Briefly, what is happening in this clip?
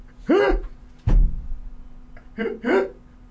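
Short wordless vocal outbursts from a person.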